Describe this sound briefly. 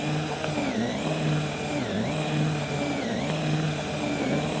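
Cordless drill spinning a groundbait whisk through damp groundbait and leam in a plastic bucket.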